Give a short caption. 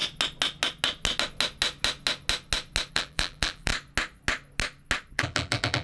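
Hammer striking wooden timbers, driving an interlocking three-way wooden joint together.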